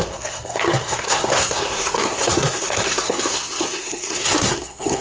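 Plastic wrapping and the paper backing of a rolled diamond painting canvas crinkling and rustling as it is unwrapped and unrolled by hand, with a sharper crackle about four and a half seconds in.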